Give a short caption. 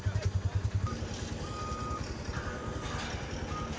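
Idling engine of a side-by-side utility vehicle, a loud, fast low throbbing.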